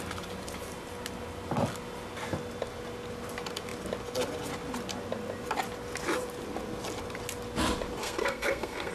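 Scattered sharp clicks and taps of hands seating cable connectors and handling the plastic and metal parts inside an opened iMac, over a faint steady tone.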